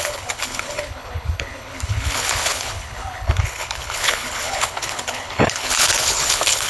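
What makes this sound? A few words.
sugarcane leaves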